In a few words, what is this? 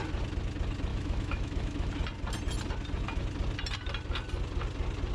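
tractor engine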